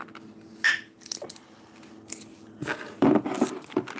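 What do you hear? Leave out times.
Phone handling noise.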